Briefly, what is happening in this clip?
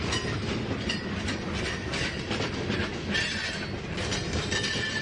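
Freight cars (boxcars, tank cars and gondolas) rolling past close by: a steady rumble with the clickety-clack of wheels over rail joints.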